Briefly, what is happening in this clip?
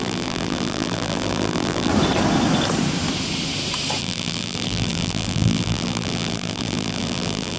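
Roadside ambience.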